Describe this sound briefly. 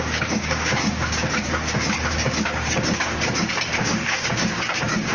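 A 26 hp old stationary diesel engine with large flywheels running steadily: a rhythmic mechanical clatter over a constant low hum.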